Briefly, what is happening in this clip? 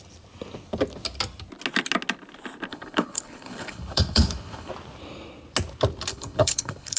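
Hand tools working a 10 mm steering-column clamp bolt: vise-grip pliers clamped on a nut-driver handle click and rattle against metal. The clicks are irregular and sharp.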